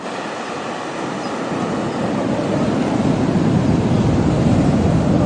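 Ocean surf washing onto a sandy beach in steady, even noise, with wind on the microphone. It cuts in suddenly from silence just after the start and grows slightly louder.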